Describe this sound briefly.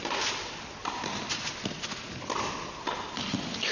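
Tennis ball being played in an indoor hall.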